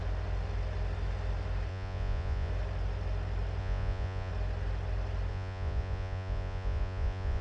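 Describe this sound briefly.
John Deere 850J crawler dozer's diesel engine running loud and close.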